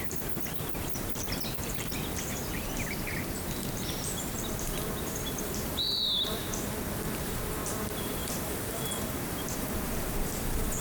Soundscapes > Nature
AMBGras Distant Wind, Birds, Insects ShaneVincent PCT25 20250731
Light wind, birds, insects, and general forest/grassland ambience This recording, along with the others in this pack, were taken during a 50-day backpacking trip along a 1000 mile section of the Pacific Crest Trail during the summer of 2025. Microphone: AKG 214 Microphone Configuration: Stereo AB Recording Device: Zoom F3 Field Recorder
forest, wind, field-recording, birds, insects